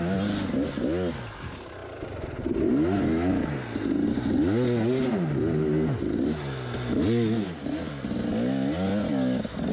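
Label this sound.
dirt bike engine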